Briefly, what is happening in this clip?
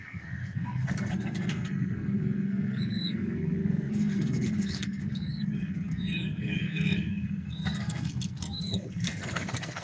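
Pigeons' wings flapping in several short bursts, with brief high chirps from birds scattered between them, over a steady low rumble.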